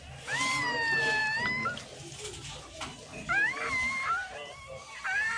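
Newborn puppies crying: a series of high-pitched, mewing squeals, with one long, drawn-out cry about half a second in and shorter ones after it.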